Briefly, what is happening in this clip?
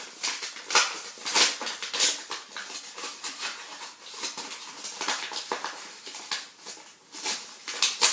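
Paper mail envelope being torn open and rustled by hand: a long run of irregular rustles and rips.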